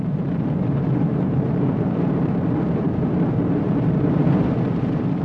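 Aircraft engines droning steadily as a formation of fighter planes flies past, swelling a little in the middle and easing off near the end.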